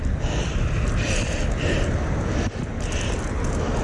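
Wind buffeting the microphone of a camera carried on a moving bicycle: a steady low rumble with a hiss that swells and fades about twice a second.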